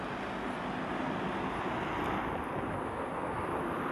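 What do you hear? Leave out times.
Street traffic: cars passing on the road, the noise swelling and fading as each goes by, with a low engine hum at times.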